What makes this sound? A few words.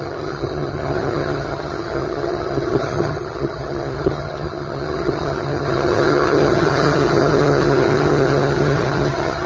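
skis on snow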